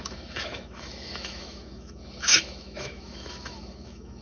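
Homemade kitchen knife blade slicing through a sheet of paper in a sharpness test, heard as one brief scratchy swish about two and a half seconds in, with faint ticks of the paper being handled.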